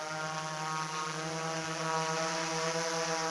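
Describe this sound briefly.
Hexacopter drone with six U7 motors and 18-inch propellers flying, a steady multi-pitched buzz over a rushing hiss from the props.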